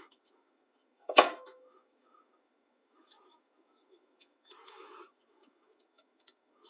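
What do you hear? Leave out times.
Metal handling noises as the drive pulley is worked off the planer's cutterhead shaft.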